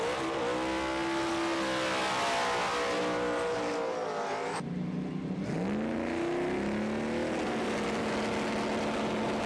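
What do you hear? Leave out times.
Turbocharged Hemi V8 of a small-tire Supra drag car revving hard.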